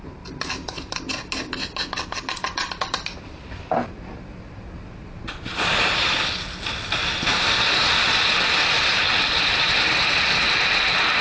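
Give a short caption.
A metal spatula scrapes and clicks against a plastic jar and cup while scooping out ferric chloride powder.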